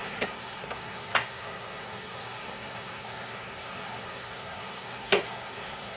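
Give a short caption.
Spoon scooping thick rebatched soap paste from a crock pot, knocking and scraping against the pot and mold in scattered clusters of short clicks, over a steady background hiss.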